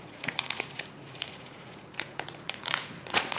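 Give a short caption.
Plastic food package crinkling and rustling as it is handled and emptied over a bowl, in irregular bursts.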